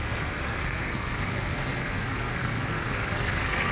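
Street traffic noise: a steady hiss of a motor vehicle on the road that grows gradually louder as it draws nearer.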